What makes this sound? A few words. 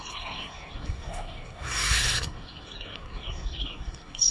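bird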